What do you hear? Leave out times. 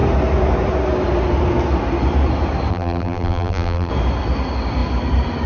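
Korail Class 321000 electric multiple unit running into an underground station.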